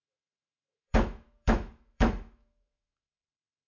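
Three loud knocks on a hard surface about half a second apart, each with a short ringing tail.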